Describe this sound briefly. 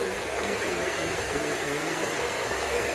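Torrential tropical rain pouring down onto roofs and paving: a steady, dense hiss.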